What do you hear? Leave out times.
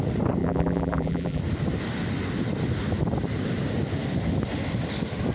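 Strong wind buffeting the microphone over the steady rush of heavy surf breaking and washing up a pebble beach.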